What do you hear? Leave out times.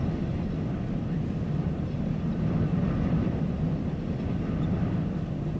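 Strong wind buffeting the microphone: a steady low rumble that rises and falls in gusts.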